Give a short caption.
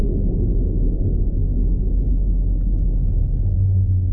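Car driving on an expressway, heard from inside the cabin: a steady low rumble of engine and tyre road noise.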